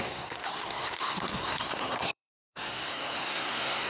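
Irregular clicks, knocks and rustles of a handheld camera being carried along, with footfalls, stopping abruptly a little past halfway; after a brief gap of silence, a steady hiss of wind on the microphone.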